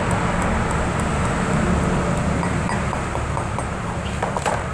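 Light metallic clinks and clicks, about eight in a quick irregular run starting about halfway in, as small hydraulic cylinder parts (metal rings and seals) are handled during seal fitting, over a steady low background rumble.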